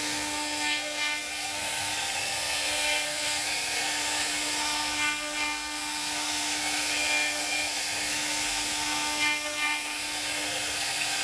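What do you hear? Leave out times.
CNC wood router's electric spindle running with a steady whine while its bit carves a relief into a wooden board.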